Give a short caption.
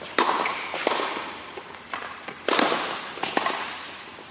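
Tennis rally: a ball is struck by rackets and bounces.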